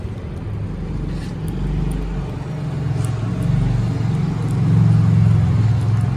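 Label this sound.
traffic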